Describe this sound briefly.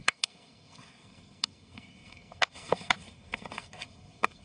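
A large plastic jar being handled and its lid taken off: a string of sharp, irregular clicks and taps of plastic.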